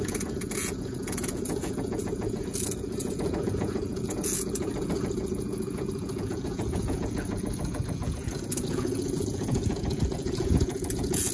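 A boat's outboard motor running steadily at idle while the boat trolls, a low even rumble, with a few brief knocks.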